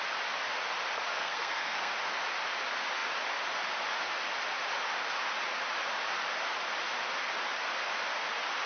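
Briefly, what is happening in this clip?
Waterfall rushing, a steady, even hiss of falling water that does not change.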